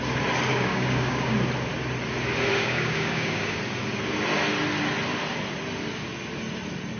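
A motor engine running with a steady low hum, swelling around the middle and easing off toward the end.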